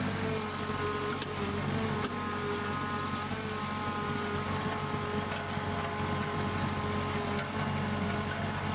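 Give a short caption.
Compact tractor engine running steadily while the tractor drags a box blade, with a fainter higher whine over the engine note.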